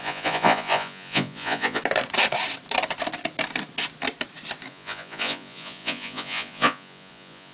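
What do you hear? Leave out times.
Scissors snipping through thin coloured cardboard in many short, quick cuts, with the card rustling in the hand.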